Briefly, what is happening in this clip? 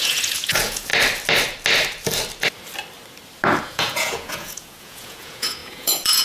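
Food-prep sounds: a knife tapping quickly on a wooden cutting board as garlic is chopped, a spoon scraping flesh out of an avocado.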